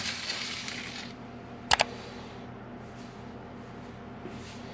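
Aluminium sheet pan with a foil-wrapped roast set down on a granite countertop: a brief rustle, then a sharp double clack of metal on stone about two seconds in, over a steady low hum.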